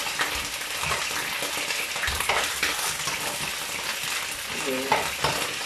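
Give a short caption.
Chicken pieces, carrots and potatoes sizzling steadily in a large stone-coated frying pan, frying in their fat with no water added. Faint light clinks and taps come through now and then as potatoes are spooned in with a metal spoon.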